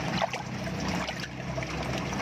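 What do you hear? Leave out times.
Water splashing and trickling in a basin while wet hands handle fish, with many small wet clicks and slaps.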